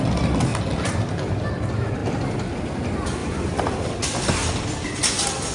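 Busy indoor ambience: indistinct background voices over a steady low rumble, with a few brief bursts of hiss in the second half.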